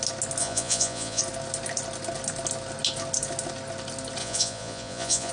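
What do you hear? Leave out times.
Thin stream of water running from a bathtub lever mixer tap, with a steady humming tone and irregular splashing ticks as a cat laps from the stream.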